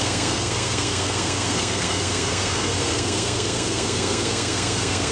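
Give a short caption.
Propeller-driven light aircraft engine droning steadily in cruise flight, heard from inside the cockpit, with a constant low hum from the engine and propeller under wind and airframe noise.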